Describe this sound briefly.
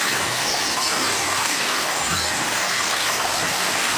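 Steady rush of a stream or small waterfall, with many small birds chirping high over it in short, thin calls scattered throughout.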